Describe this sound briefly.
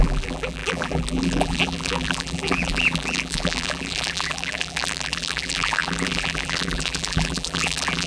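White ducklings dabbling in shallow muddy water: bills clicking and splashing as they sift for food, with an occasional short duck call.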